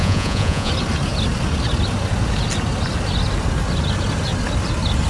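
A steady low rumble of outdoor ambience, with small birds chirping over and over in short high notes.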